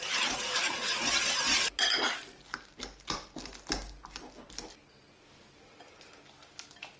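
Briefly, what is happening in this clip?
A kitchen utensil stirring and clinking against a mixing bowl as banana bread batter is mixed.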